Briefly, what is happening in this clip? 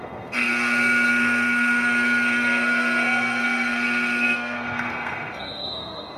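Voices calling out across an indoor soccer field, with a few sharp knocks.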